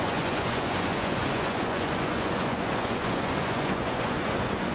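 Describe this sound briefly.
Steady rushing wind noise from air streaming over a camera mounted on a model plane in flight.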